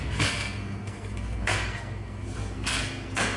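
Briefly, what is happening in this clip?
About six sharp knocks and clicks, some ringing briefly, over a steady low hum.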